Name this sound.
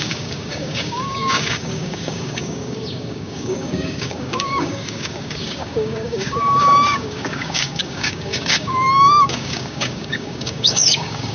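animal calls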